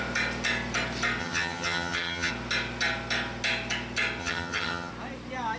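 Chipping hammer striking a welded steel joint, about three sharp metallic blows a second, knocking slag off a fresh stick weld. The blows stop shortly before the end, and a steady low machine hum runs underneath.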